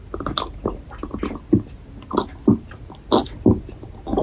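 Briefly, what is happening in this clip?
A person drinking from a glass close to the microphone.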